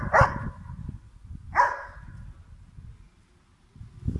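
Belgian Malinois barking in short barks: two in quick succession at the start, one more about two seconds in, and another near the end.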